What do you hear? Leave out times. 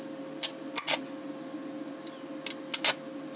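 Angle grinder with a cut-off disc cutting through square steel tube clamped in a vise.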